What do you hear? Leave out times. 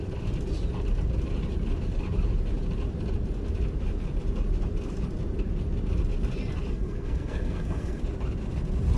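Steady low rumble inside an airliner's cabin as it taxis after landing: engines at idle and the wheels rolling over the concrete taxiway.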